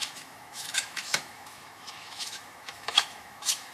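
Small cardstock journaling cards being shuffled and slid against one another in the hands: faint, crisp paper flicks and swishes, a dozen or so short ones, the sharpest near the end.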